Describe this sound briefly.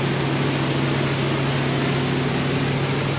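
Prestige 520 Flybridge motor yacht running underway: a steady engine drone with a low hum, over the rush of the wake and wind.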